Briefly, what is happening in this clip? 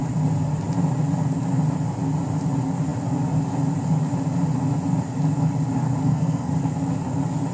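A steady low rumbling hum throughout.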